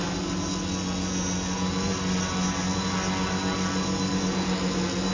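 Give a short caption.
Quadcopter's electric motors and propellers hovering.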